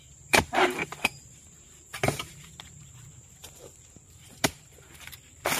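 Dry oil palm fronds rustling and cracking as they are pushed aside by hand, with a few separate sharp knocks and a longer burst of rustling near the end.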